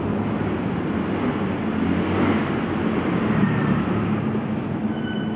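Steady rumble of road traffic and general background din, with a brief faint high-pitched tone about four and a half seconds in.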